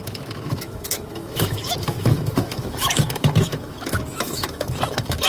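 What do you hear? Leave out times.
Built-in RV microwave being pulled out of its wooden cabinet opening.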